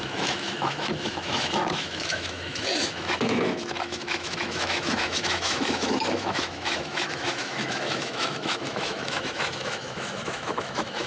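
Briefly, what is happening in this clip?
Spin-on engine oil filter being loosened with filter-wrench pliers and turned off by gloved hand: irregular rubbing, scraping and clicking of the wrench and hand on the filter and the cardboard beneath it.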